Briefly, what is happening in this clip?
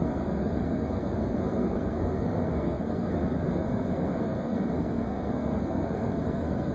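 Steady low rumble and hiss of a parked vehicle running, heard from inside its cab.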